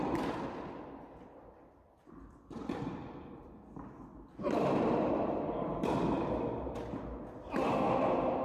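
Tennis ball being hit with a racket and bouncing on an indoor court, a rally of sharp pops every one to three seconds, each ringing on in a long hall echo.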